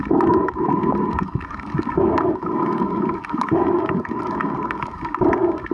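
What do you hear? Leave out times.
Underwater sound on a coral reef: a steady crackle of sharp clicks over muffled water movement.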